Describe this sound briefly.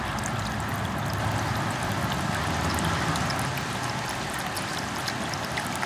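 Small ceramic bubbler fountain trickling and splashing steadily.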